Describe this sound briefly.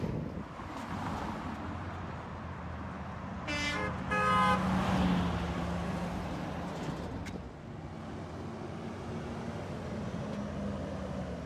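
Truck horns blowing over traffic noise and a truck engine's drone: two short toots.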